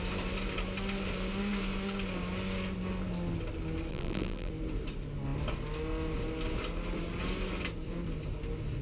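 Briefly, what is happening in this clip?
Race car engine heard from inside the bare, stripped cabin under hard driving, its revs climbing and dropping again and again with the throttle and gear changes.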